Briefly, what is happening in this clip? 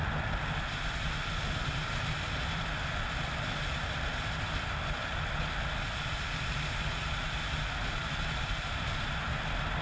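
Loud, steady rush of freefall wind buffeting a skydiver's helmet-mounted camera microphone.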